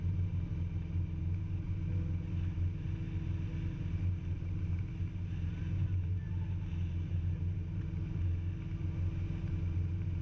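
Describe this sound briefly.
Sidecar motorcycle riding along at a steady cruise, its engine running evenly.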